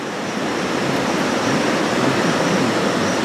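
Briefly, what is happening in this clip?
Steady rushing water noise, even and without rhythm.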